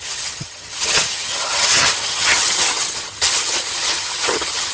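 Footsteps crunching as someone walks, with rustling in between, heaviest around two seconds in.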